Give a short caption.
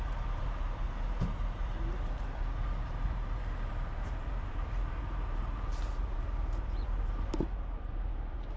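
A motor vehicle engine running steadily: a continuous low rumble with a few faint clicks over it.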